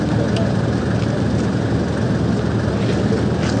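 A steady low rumble of background noise, even throughout, with no sudden sounds.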